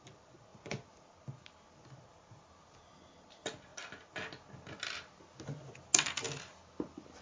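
Plastic K'nex rods and connectors clicking and rattling as they are handled and snapped together: scattered light clicks, with a quick run of them in the second half and the loudest click a little before the end.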